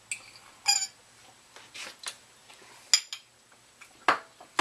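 A metal fork clinking and scraping against a small ceramic bowl, scooping out the last of the creamed spinach: several sharp, irregular clinks, some with a short ring.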